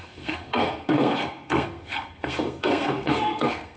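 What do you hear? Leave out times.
Wooden spatula scraping and stirring sugar around a nonstick frying pan in repeated short strokes as the dry sugar melts for caramel.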